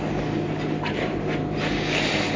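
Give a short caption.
Hands squeezing and kneading instant-mash potato dough in a plastic mixing bowl: soft rubbing and squishing.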